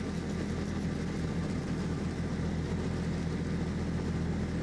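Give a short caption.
Arctic Cat's engine running steadily under load while pushing snow with a front plow blade, over a steady hiss of wind and snow.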